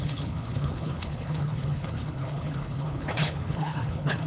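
A silicone spatula stirring thick masala gravy in a non-stick pan, over a steady hiss of cooking, with a couple of sharper scrapes against the pan near the end. The stirring keeps the thickening gravy from sticking to the bottom.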